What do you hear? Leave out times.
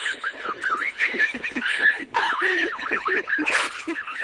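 Snickering, giggling laughter with several high voices overlapping and wavering quickly in pitch.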